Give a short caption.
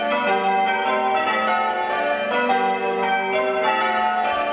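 Ring of eight Taylor-cast church bells being rung in changes: a steady, unbroken sequence of bell strikes following one another in even rhythm, their ringing tones overlapping.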